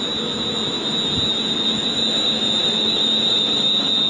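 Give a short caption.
Class 350 Desiro electric multiple unit pulling away from the platform: a steady high whine from its electrical equipment over wheel rumble, growing louder.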